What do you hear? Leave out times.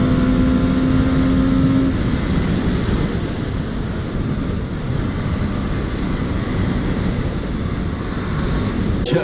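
MV Agusta Brutale 675's three-cylinder engine pulling steadily, its note rising slowly through the revs, under heavy wind rush.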